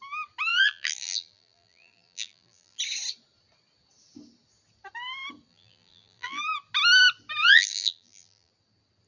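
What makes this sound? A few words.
monkey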